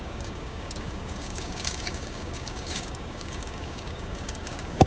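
Low steady hum inside a car, with a few faint clicks of something being handled. A single sharp, loud knock comes near the end.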